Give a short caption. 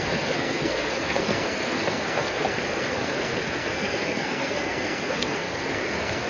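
Creek water running over granite rocks.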